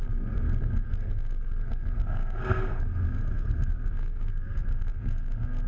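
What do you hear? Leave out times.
Subaru Impreza WRX STI's turbocharged flat-four under way over a steady low rumble, rising in pitch on five pulls through the gears, each ending in a short burst of noise.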